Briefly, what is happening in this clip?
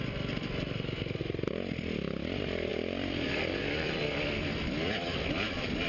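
Two-stroke KTM 300 dirt bike engine being ridden hard along a rough trail, its pitch rising and falling continuously with the throttle.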